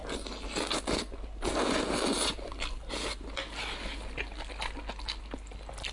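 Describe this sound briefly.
Close-miked eating of stir-fried glass noodles with egg and peppers.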